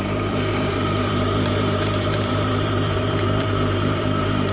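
Sewing machine motor running steadily at idle, a constant low hum, with a few faint clicks.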